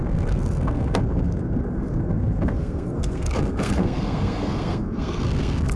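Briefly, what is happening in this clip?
Loud, gusty wind rumble buffeting the microphone, with scattered sharp clicks and taps over it.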